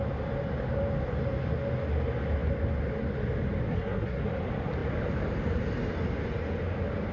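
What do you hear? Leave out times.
Steady wind and road noise from riding a bicycle along an asphalt road, with a steady mid-pitched hum running under it.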